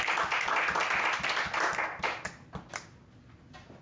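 A small group of people clapping by hand, the applause thinning out and dying away about three seconds in.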